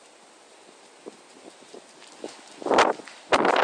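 Light, scattered footsteps on a hard rooftop surface, then a loud rush of noise in the last half-second.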